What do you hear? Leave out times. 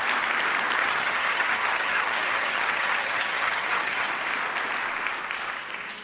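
Audience applauding in a concert hall.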